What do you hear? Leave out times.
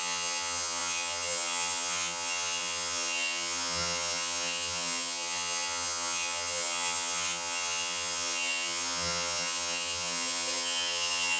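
Hobby CNC router running a 3D carving pass with an eighth-inch ball nose bit.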